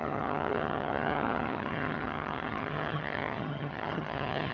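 Boeing 737 airliner on final approach with its landing gear down, its jet engines giving a steady rushing noise as it comes closer.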